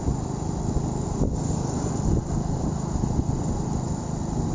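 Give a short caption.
Honda Win 100 motorcycle's single-cylinder engine running steadily while riding, with wind rushing over the microphone.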